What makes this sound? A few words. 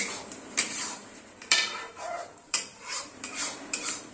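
spatula in pan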